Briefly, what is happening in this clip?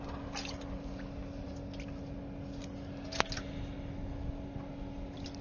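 A steady engine hum with a constant pitch, with wet squelching and a few sharp clicks as the wet net and fish are handled.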